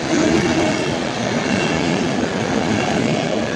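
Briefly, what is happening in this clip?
A passenger train hauled by a PKP InterCity EU44 Husarz (Siemens Taurus) electric locomotive passes at speed.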